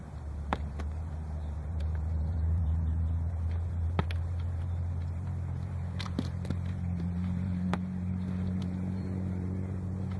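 About five sharp clacks from atlatl darts being thrown and striking, over a steady low engine hum.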